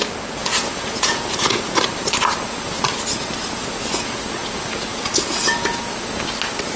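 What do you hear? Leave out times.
Scattered light scrapes and clicks of a plastic dough scraper against a stainless steel mixing bowl as sticky bread dough is worked out of the upturned bowl onto a floured counter.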